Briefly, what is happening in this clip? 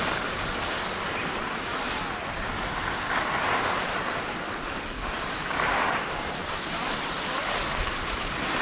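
Skis sliding and scraping over snow on a downhill run, with wind rushing over the microphone.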